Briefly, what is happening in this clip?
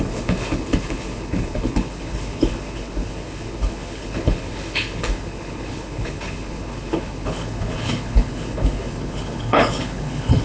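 Bread dough being pressed by hand and rolled out with a wooden rolling pin on a countertop: soft rubbing with scattered light knocks of the pin and hands on the work surface.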